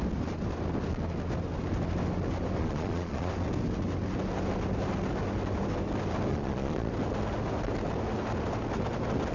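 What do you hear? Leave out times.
Steady wind noise on the microphone of a camera riding on a moving motorcycle, with the motorcycle's engine running at an even speed underneath.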